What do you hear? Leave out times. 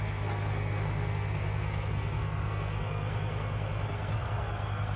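A tractor's diesel engine idling steadily, with a strong low hum.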